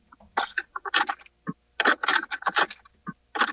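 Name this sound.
handling noise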